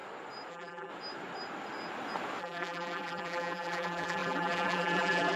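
A train approaching on the line, its rolling noise growing steadily louder, with a high whine coming in near the end as it draws close.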